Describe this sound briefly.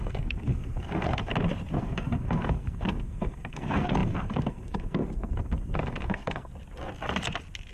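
Water sloshing and knocking against a plastic kayak hull.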